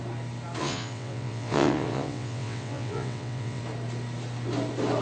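Several metal clanks and knocks as the stainless steel hood of a commercial door-type dishwasher is raised, the loudest about one and a half seconds in, over a steady low hum.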